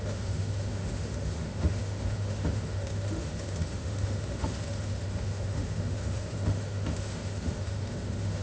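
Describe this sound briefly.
Egg frying in oil in a pan, sizzling steadily while a silicone spatula chops and scrapes it into small pieces, with faint ticks of the spatula against the pan.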